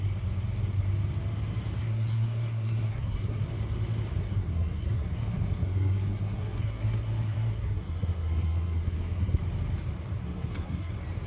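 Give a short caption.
Scania OmniDekka double-decker bus running, heard from inside on the upper deck: a steady low engine drone with road noise.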